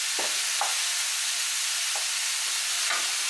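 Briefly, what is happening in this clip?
Steady sizzle of food frying in hot oil, with a wooden spoon clacking and scraping against the pans as ground beef is broken up and zucchini noodles are stirred.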